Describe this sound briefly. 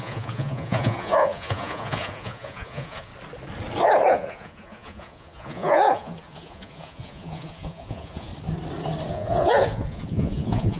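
Rottweilers barking in play.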